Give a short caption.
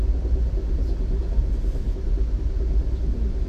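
Steady low rumble of a moving passenger train, with a faint steady hum above it.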